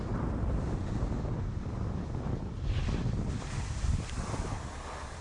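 Wind buffeting an action camera's microphone during a downhill run on snow, a loud low rumble, with the hiss and scrape of sliding on packed snow swelling about two and a half seconds in and again near the end as the rider slows to a stop.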